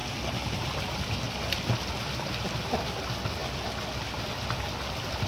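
Steady splashing of water in a swimming pool, from fountain jets arcing into the pool and a child paddling through the water, over a low rumble, with a few small sharper splashes about two to three seconds in.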